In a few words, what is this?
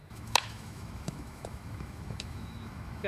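softball bat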